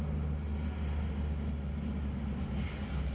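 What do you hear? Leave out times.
Isuzu Panther's diesel engine running steadily while driving, heard from inside the cabin as a low drone with road noise. It runs smoothly after the repair.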